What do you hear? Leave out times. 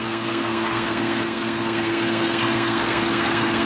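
Small electric water pump running with a steady hum while water pours and splashes, the circulating supply for a Gold Cube concentrator.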